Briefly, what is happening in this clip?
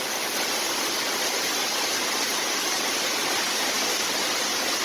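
Heavy rain pouring down steadily, an even, unbroken hiss of water.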